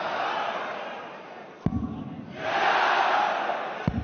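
Steel-tip dart striking a bristle dartboard with a single sharp thud about two seconds in, over an arena crowd. The crowd noise then swells over the last second and a half as the darts pile into the treble 20 toward a 180 maximum.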